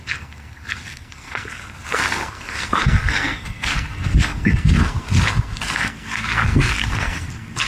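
Footsteps on grass and soft ground with clothing rustle and handling noise on a phone microphone; about three seconds in, heavy thudding steps begin, roughly two a second.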